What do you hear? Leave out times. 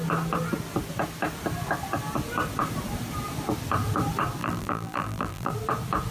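Cleaver mincing red chilies on a round wooden chopping board.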